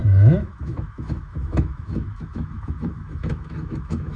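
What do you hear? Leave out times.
Light clicks and rattles of small metal parts being handled under a car's dashboard while a choke cable assembly is fitted.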